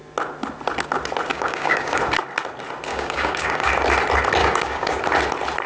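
Audience applauding: dense clapping starts about half a second in, builds, then thins out near the end.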